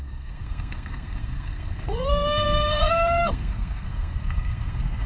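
A rider's victory whoop, gliding up, held for about a second and a half, then falling away, over the steady low rumble of a Honda Transalp 650 V-twin engine running, with wind noise.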